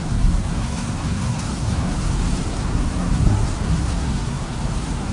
Buch, Berlin, Moorlinse - wind in reed
Moorlinse Buch, near the S-Bahn station in the northeast of the city, is an extremely valuable refuge for amphibians, reptiles and birds. Marsh harriers and red-breasted grebes breed here, the white-tailed eagle can be seen circling in search of food and the wetland is also popular with migratory birds; on some autumn days hundreds of wild geese gather there.
(Sony PCM D50)
9 March 2019, 15:00